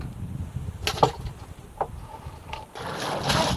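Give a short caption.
An arrowed tilapia splashing and flapping as it is hauled out of the water over a boat's side, with a few sharp knocks scattered through it.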